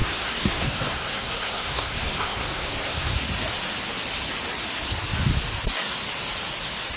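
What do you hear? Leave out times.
A late-summer chorus of crickets and other insects, a steady high trilling.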